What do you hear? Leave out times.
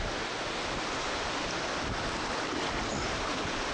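Fast river water rushing through a rapid around a canoe, a steady even rush, with wind buffeting the microphone as a low rumble.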